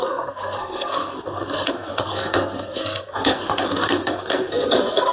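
A wilted banana leaf rustling and crinkling as hands fold and gather it around a filling into a pouch, with a couple of sharper crackles partway through and near the end.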